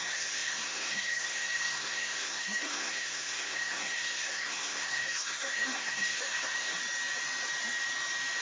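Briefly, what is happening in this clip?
Handheld hair dryer blowing steadily, a constant rush of air with a thin high whine from its motor.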